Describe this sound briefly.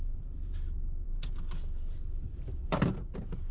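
Car driving on the road, heard from inside the cabin: a steady low rumble of engine and tyres.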